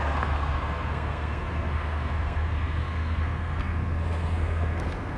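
Road traffic on a wide multi-lane road: cars passing with a steady low rumble and tyre hiss.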